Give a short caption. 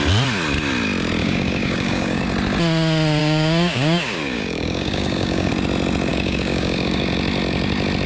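Stihl MS 462 two-stroke chainsaw running at full throttle while cutting through a tree trunk at its base to fell it. The engine note dips and comes back up a few times.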